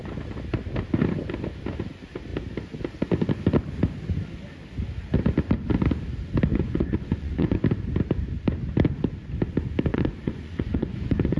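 Aerial fireworks display: many shells bursting in rapid, overlapping succession, a steady barrage of booms and crackles.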